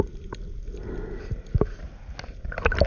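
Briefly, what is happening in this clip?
Water gurgling and sloshing around a submerged camera in its waterproof housing, with irregular sharp clicks and knocks throughout.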